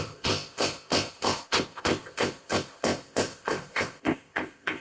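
Hammer driving nails into wooden poles: a steady run of sharp knocks, about three a second, growing fainter toward the end.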